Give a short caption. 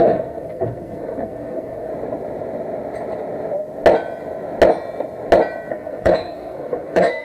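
Gunshots: four pump-action shotgun blasts in two quick pairs.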